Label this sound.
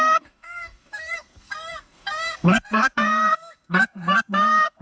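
goose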